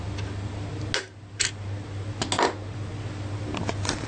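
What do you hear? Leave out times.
Scattered light clicks and taps of handling, from a pointer and hands working over a computer circuit board, over a steady low hum.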